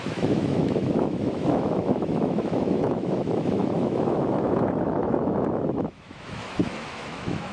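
Wind buffeting the microphone over small waves washing onto a sandy beach, fairly loud and unsteady. About five and a half seconds in it drops suddenly to a quieter, steadier wash of surf.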